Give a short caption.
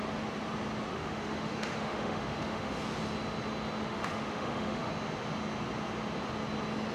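Steady hum and fan noise of a mold laser welding machine running.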